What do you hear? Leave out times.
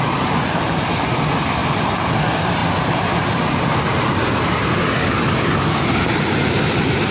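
Waterfall: water pouring over a small dam's spillway, a steady rushing that grows gradually louder throughout as it is approached.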